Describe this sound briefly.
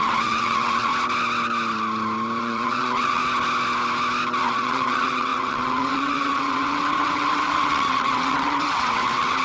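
BMW 325is straight-six engine held at high revs while the rear tyres squeal in one long continuous drift.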